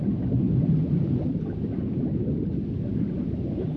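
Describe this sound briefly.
Underwater sea ambience: a steady low rumble of moving water with small bubbling gurgles.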